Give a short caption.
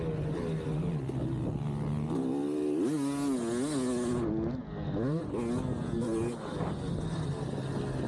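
KTM 300XC two-stroke single-cylinder dirt bike engine heard from on board, revving up and falling back again and again as the rider works the throttle and shifts through the gears.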